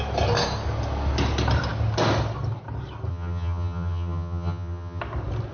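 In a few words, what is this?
ladle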